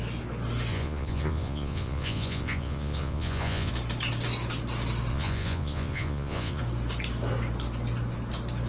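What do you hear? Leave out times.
Spoons and chopsticks clinking against stone dolsot bowls and side dishes during a meal: many small irregular clicks over a steady low hum.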